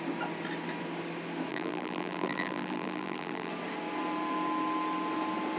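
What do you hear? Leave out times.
Running sound heard from inside a JR Kyushu 103 series 1500-subseries electric motor car: the steady hum of its MT55 traction motors over wheel-on-rail rumble.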